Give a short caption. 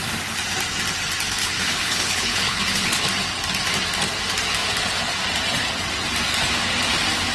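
N scale model freight train running on its track: a steady rolling whir of small metal wheels on rail and the locomotive motors.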